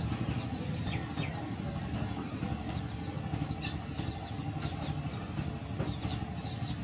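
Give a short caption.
Outdoor ambience: a steady low rumble under many short, high chirps from birds.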